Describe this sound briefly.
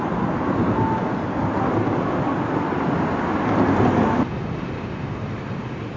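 City street traffic: a steady wash of car and bus engines and tyre noise, which steps abruptly louder and quieter several times as the recording cuts between spots along the road.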